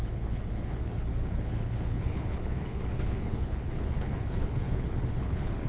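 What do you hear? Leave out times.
Steady cabin noise of a vehicle driving on a wet road: low engine and road rumble with tyre noise.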